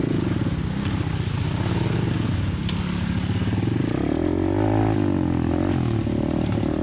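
Apollo RFZ pit bike's single-cylinder four-stroke engine running under the rider on a rough trail, its pitch falling and rising as the throttle changes about halfway through.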